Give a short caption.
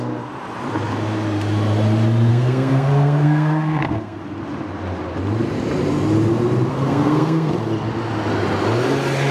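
Mercedes-AMG A45 hatchbacks' turbocharged four-cylinder engines accelerating hard. The engine note repeatedly rises in pitch and drops back at each upshift, several runs in a row, with a few sharp cracks among them.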